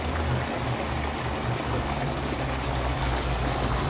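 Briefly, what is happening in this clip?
Water running and trickling as a fish pond is drained.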